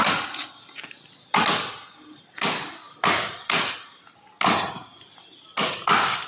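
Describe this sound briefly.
Axe blows chopping into the trunk of a dead, dry coconut palm.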